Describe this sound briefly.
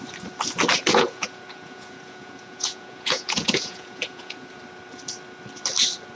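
Kittens playing and scrabbling on fabric and carpeted cat furniture: irregular scratchy clicks and taps of claws and paws.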